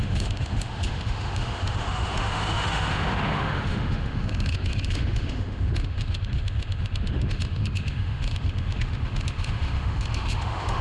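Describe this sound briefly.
Bicycle ridden over paving: a steady low rumble of wind on the bike-mounted microphone with frequent rattles and clicks from the bike and mount.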